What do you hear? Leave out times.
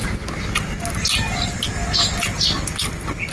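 Close-up chewing and lip-smacking of a person eating roast chicken, with many short wet clicks as meat is bitten and pulled off the bone.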